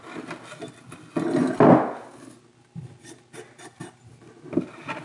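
Hands handling a swarf-covered hole cutter and a steel plane blade on a wooden workbench: faint rubbing and scraping, with one sharp knock about two seconds in and more rubbing near the end.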